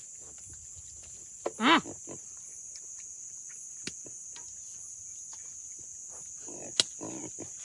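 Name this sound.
pig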